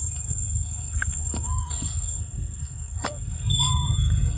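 Outdoor forest sound: a steady low rumble under a constant high-pitched whine, with three short chirping calls about two seconds apart and a sharp click about three seconds in.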